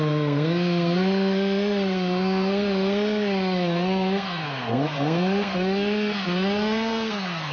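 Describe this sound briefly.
Two-stroke chainsaw at full throttle, cutting into the trunk of a dead birch. The engine eases back to idle and revs up again several times.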